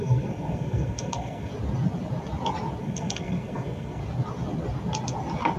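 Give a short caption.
Scattered faint clicks over quiet room tone, several coming in quick pairs.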